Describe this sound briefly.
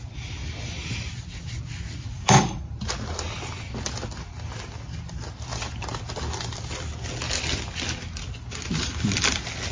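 Hands handling and cleaning a small metal part at a workbench: a cotton shop rag rubbing, rustling and crinkling, with scattered light clicks and taps.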